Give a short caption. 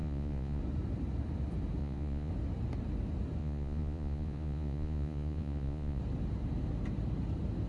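Steady low roar of an Airbus A320's jet engines and rushing air, heard from inside the passenger cabin during the approach.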